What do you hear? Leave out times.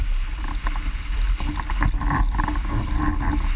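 Formula windsurf board planing fast on flat water: a steady rush of water and spray along the hull, with heavy wind rumble on the boom-mounted microphone and a few sharp knocks.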